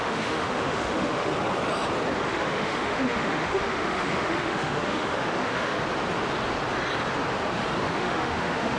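Heavy rain pouring down on a marquee roof and glass walls: a loud, steady rushing hiss with no let-up.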